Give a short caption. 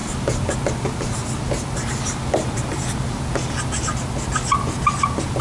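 Marker writing on a whiteboard.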